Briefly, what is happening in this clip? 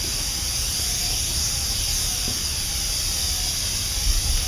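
Airless paint sprayer spraying through a Graco Contractor II gun with a 515 RAC reversible tip: a steady hiss of paint being atomised, with a low rumble underneath.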